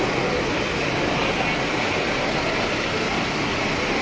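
Steady indistinct din of a crowded station hall, an even background noise with no single clear source.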